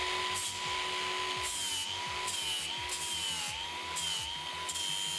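Cordless angle grinder starting up and running, its whine dipping in pitch each time the disc bites into the edge of a thin aluminium sheet, with bursts of grinding hiss as it rounds off the sheet's corners.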